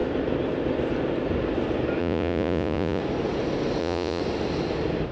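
Steady din of a crowded exhibition hall, many voices mixed with the running of a radio-controlled model truck. The sound drops and changes abruptly at an edit about five seconds in.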